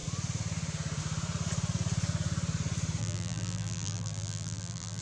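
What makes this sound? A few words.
engine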